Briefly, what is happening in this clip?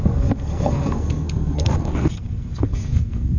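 A boat motor running with a steady low hum.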